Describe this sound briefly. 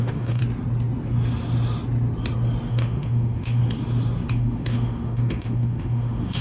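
Light metallic clicks and scrapes from a pick wire lifting the levers inside a lever padlock, at irregular intervals over a steady low hum.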